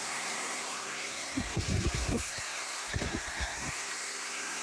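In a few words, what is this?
hair dryer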